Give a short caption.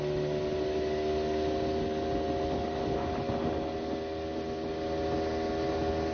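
Two-stroke outboard motor on an inflatable dinghy running steadily under way at a constant speed.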